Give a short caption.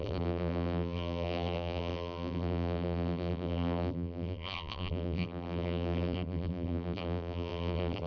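Wind rushing over the microphone of a camera mounted on a Skyscraper spinning thrill ride as the seat swings through the air, a loud steady rumble with brief dips now and then.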